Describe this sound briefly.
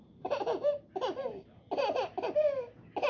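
A baby laughing in four short bursts of high-pitched, up-and-down giggles.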